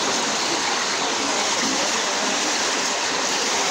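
Floodwater flowing steadily through the gaps along the bottom edge of a steel gate.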